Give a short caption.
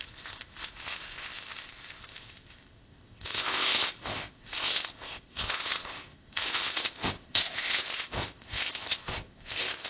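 Pink floam, a slime full of small foam beads, crackling and popping as hands squeeze, fold and stretch it. There is a dense, irregular crinkle throughout.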